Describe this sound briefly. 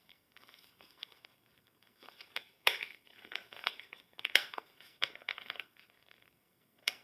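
Small packaging bags crinkling and rustling as they are handled and opened, in irregular bursts with short pauses between.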